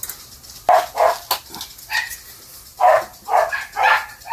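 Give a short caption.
A dog barking: short single barks in three runs of three or four.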